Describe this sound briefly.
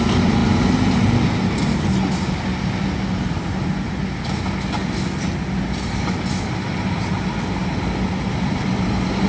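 Scania P360 tractor unit's DC11 inline-six diesel running steadily as the truck manoeuvres at low speed.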